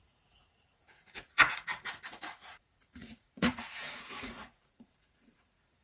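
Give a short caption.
Kitchen knife slicing leek on a wooden cutting board: short runs of quick, crisp cuts, each one knocking on the board, with pauses between the runs.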